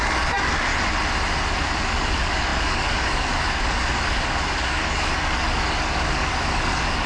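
Steady low rumble and hiss of idling emergency vehicles and traffic, with a short pitched toot or beep under half a second in.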